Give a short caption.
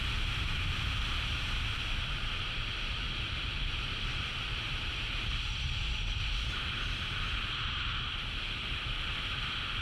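Steady rushing wind on a worn camera's microphone, from the airflow of a speed-flying descent under a small paraglider wing, with a low rumble beneath it.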